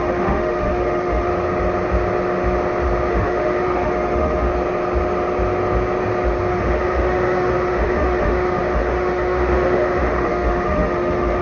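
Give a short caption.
Handheld hair dryer blowing steadily on its hot setting: a steady motor whine over the rush of air.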